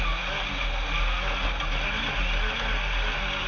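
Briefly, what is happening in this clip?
Alumicraft single-seat Class 10 off-road race buggy running hard across sand, heard from on board. The engine note rises and falls again and again with the throttle over a steady rushing noise.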